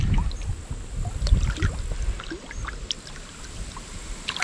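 River water sloshing and trickling around hands as a caught fish is held in the current and released, with a few small splashes and clicks. The low wash is strongest in the first half and then dies down.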